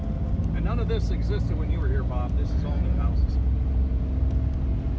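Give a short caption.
Steady low engine and road rumble heard from inside the cabin of a 1939 supercharged Graham four-door sedan cruising.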